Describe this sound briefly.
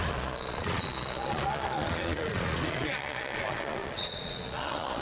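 Basketball bouncing on a hardwood gym floor during a game, with short high sneaker squeaks and players' voices calling out.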